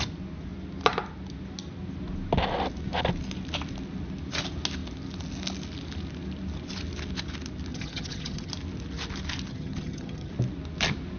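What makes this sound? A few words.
slime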